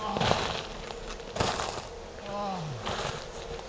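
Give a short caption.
A man groaning and moaning without words in a few short falling groans, with brief rustling noises of movement between them.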